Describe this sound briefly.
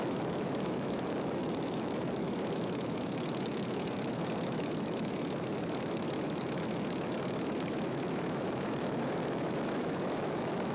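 Road noise from a car and a cruiser motorcycle travelling side by side at highway speed.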